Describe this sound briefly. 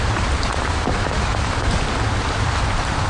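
Rain pattering steadily, with scattered sharper drops standing out, over a low rumble.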